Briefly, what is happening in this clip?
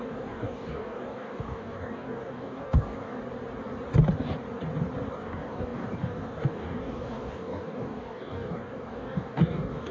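Honey bees humming steadily around an open hive, with a few sharp knocks from the hive lid and boxes being handled. The loudest are a pair of knocks close together late on.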